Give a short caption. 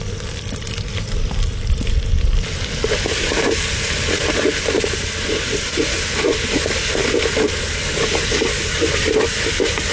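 Sliced onions sizzling as they fry in hot mustard oil with whole spices in a clay pot.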